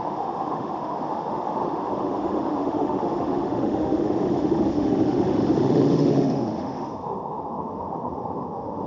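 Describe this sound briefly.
1/6-scale radio-controlled Willys Jeep's motor and drivetrain running as it crawls over a dirt trail.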